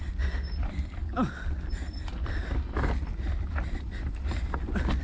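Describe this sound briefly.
Mountain bike climbing a loose gravel trail: the tyres crunch over stones and the bike rattles in quick, irregular clicks over a steady low rumble.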